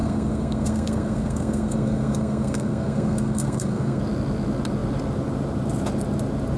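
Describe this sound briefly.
A cat crunching dry kibble, heard as scattered small crisp clicks, over a steady low mechanical hum like an idling engine.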